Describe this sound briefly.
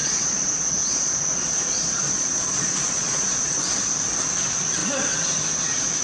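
Steady, high-pitched drone of an insect chorus.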